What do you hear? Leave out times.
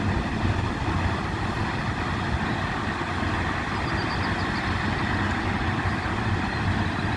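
Steady low rumble of a freight train and its PKP Cargo electric locomotive.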